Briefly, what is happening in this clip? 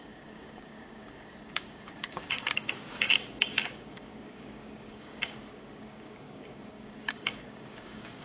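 A metal spoon clicking and scraping against a ceramic serving bowl and a glass mixing bowl as spaghetti squash is dished up.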